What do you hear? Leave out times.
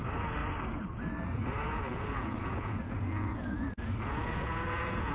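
Kite buggy rolling fast over asphalt: steady tyre rumble and wind buffeting on a low-mounted camera.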